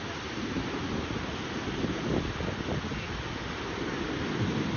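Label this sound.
wind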